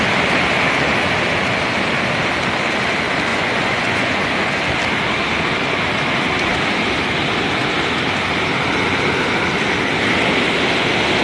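Flood-swollen river rushing past in a steady, unbroken rush of turbulent water: the Río Fonseca in spate after torrential rain.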